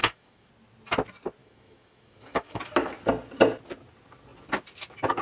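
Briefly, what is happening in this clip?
Thin resawn oak boards knocking and clacking against each other and the workbench as they are picked up, set down and lined up for gluing.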